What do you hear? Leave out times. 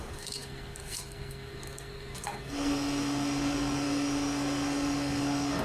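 Hot-air rework station blowing a steady hiss with a humming tone while an ASIC chip is desoldered and replaced on the hash board.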